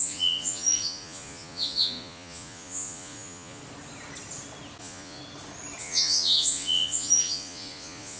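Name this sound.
bird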